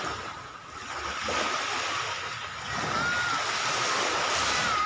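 Small waves washing up the shore in a steady hiss of surf.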